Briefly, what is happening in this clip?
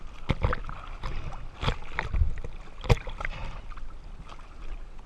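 Sea water sloshing and slapping against an inflatable boat's side tube at the waterline.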